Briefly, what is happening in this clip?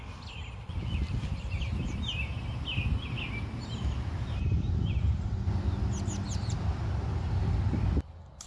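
Birds chirping outdoors in short, repeated calls.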